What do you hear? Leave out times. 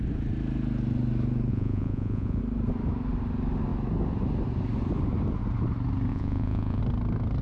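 Ride noise from a bicycle on a paved path: a steady low rumble of tyres and wind on the camera microphone.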